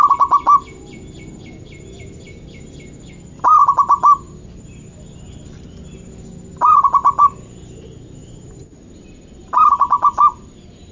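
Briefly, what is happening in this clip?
Zebra dove (perkutut) cooing.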